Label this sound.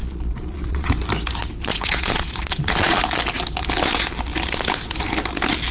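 card wrapper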